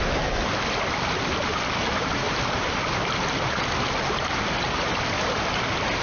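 A shallow creek running over rocks and riffles makes a steady rush of water.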